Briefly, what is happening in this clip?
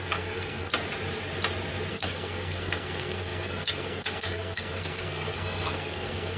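A wooden spatula scrapes and knocks against a frying pan as a tomato, bean and minced-meat sauce is stirred, in scattered clicks. Under it the sauce simmers steadily, over a constant low hum.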